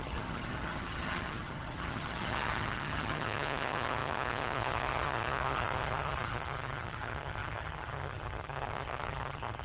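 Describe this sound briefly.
Jet airliner flying past.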